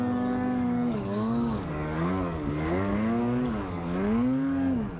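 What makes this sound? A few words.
snowmobile engine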